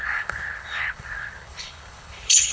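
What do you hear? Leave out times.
Black francolin calling.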